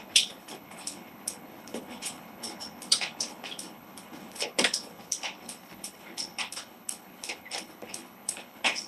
Wittekindstraße, Hameln, Germany DROPS OF MELTING SNOW & CITY SOUNDS (3D Ambisonics Audio) - DROPS OF MELTING SNOW & CITY SOUNDS (3D Ambisonics Audio)
DROPS OF MELTING SNOW & CITY SOUNDS (3D Ambisonics Audio).
Inside the recording is the ambulance car, when it was driving in the neighborhood and the car passing by in close distance from the mic stand. Drops of Melting Snow felt from the roof on the street just 2m away from the mic.
ZOOM H3-VR Ambisonics Microphone